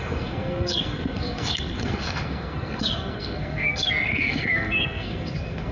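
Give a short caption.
Birds chirping over a faint background, with scattered sharp clicks of keyboard typing throughout.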